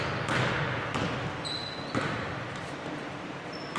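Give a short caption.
A basketball bouncing on a hardwood gym floor, several sharp irregularly spaced bounces that echo in the hall, with brief high squeaks of sneakers on the floor.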